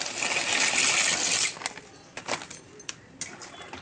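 Dry penne pasta pouring into a metal wok of boiling water, a rushing rattle lasting nearly two seconds. It is followed by a few separate clicks of a spoon stirring against the pan.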